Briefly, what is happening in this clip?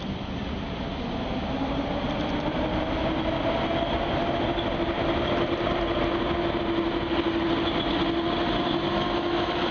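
Passenger train hauled by an EP07 electric locomotive pulling away and rolling past at low speed: a steady rumble of wheels on rails.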